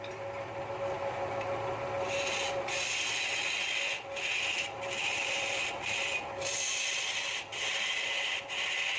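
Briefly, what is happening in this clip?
A hand-held tool scraping against a large wooden stool blank as it spins on a wood lathe, in repeated strokes with short breaks, over the lathe's steady hum.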